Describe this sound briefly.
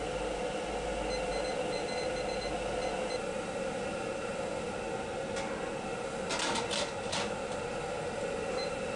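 Steady roar of a gas stove burner under a crab steamer wok.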